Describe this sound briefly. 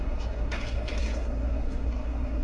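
Steady low electrical hum in the recording.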